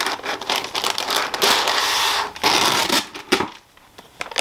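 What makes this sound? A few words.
rustling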